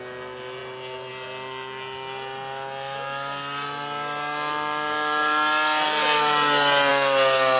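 The 30cc engine of a Hangar 9 Spitfire radio-controlled model flying a pass at steady throttle. The engine note grows louder as the plane comes closer and is loudest about three-quarters of the way through. Its pitch falls as the plane goes by near the end.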